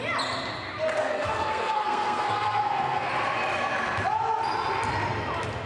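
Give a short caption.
Indoor basketball game: the ball bouncing on the court floor and players' voices calling and shouting, echoing in a large sports hall.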